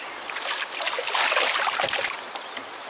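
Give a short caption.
Kayak on a flowing river: water sloshing.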